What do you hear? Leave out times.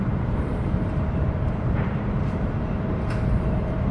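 Steady low machinery rumble with a faint steady whine, broken by a few sharp knocks and clanks.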